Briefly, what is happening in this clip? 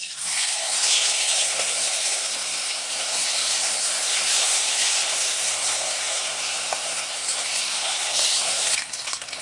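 Batter-coated lotus stem strips deep-frying in hot mustard oil.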